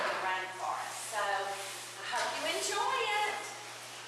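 Speech: a voice talking, words not made out, over a steady low hum.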